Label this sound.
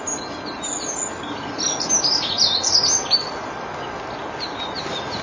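songbird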